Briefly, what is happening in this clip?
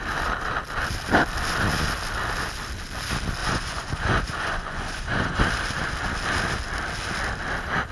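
Wind gusting across the microphone, an uneven rushing noise that swells and drops, with blown sand hissing over the dune surface.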